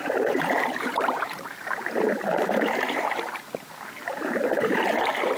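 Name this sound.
canoe paddle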